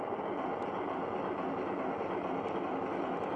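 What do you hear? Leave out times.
Large-scale garden railway train rolling along the track, heard from a car coupled right behind the caboose: a steady, loud rattling rumble of wheels on rail.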